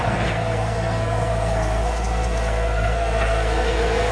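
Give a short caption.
Takeuchi TL150 compact track loader's diesel engine running steadily as the machine works the ground.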